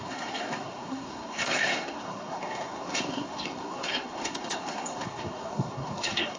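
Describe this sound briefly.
House sparrows pecking seed and scrabbling on a metal hopper feeder: short clinks and rattles, bunched into three short flurries, with single ticks between them.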